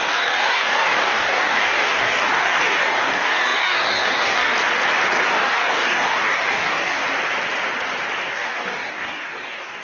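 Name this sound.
audience applause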